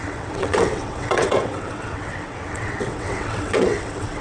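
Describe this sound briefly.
Wooden spoon scooping curry out of an aluminium pressure cooker onto a plate: scattered knocks and scrapes of the spoon against the pot and the plate, about nine in all.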